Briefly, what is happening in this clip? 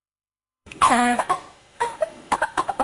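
Silence.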